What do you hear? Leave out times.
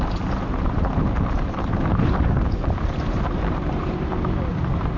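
Waterfall: falling water rushing loudly and steadily, heavy in the low end.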